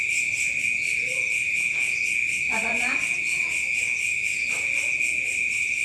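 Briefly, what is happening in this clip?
Night chorus of crickets.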